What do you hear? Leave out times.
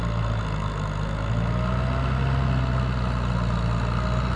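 Kubota M6040SU tractor's diesel engine running steadily under load as it pulls a rotary tiller through wet paddy mud.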